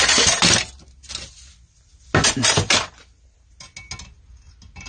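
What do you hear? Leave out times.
Hacksaw cutting through the metal body of a carburetor fuel shut-off solenoid clamped in a bench vise.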